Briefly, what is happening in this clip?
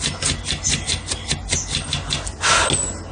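Small brush wet with isopropyl alcohol scrubbing flux off the solder joints of a PS4 controller circuit board: scattered light ticks and short scratchy rubs of bristles against the board.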